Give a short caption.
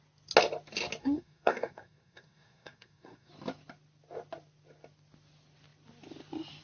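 Plastic toy horses and toy stable parts being handled.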